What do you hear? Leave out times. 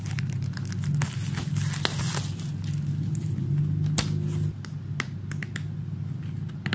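Clear plastic wrapping on a watercolour paper pad crinkling and tearing as it is pulled off, with paper rustling and sliding as the pad and its sheets are handled.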